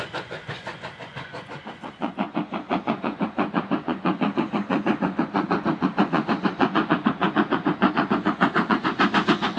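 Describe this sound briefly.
Single-chimney BR Standard 9F 2-10-0 steam locomotive working a goods train up the bank, its exhaust beating in a rapid, even rhythm. The beats fade as the train pulls away.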